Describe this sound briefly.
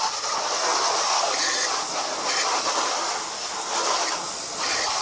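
Garden hose pistol-grip spray nozzle spraying water onto a car's body panels: a steady hiss of spray and splashing that swells and eases as the stream moves over the car.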